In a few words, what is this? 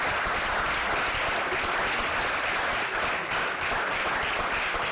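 applause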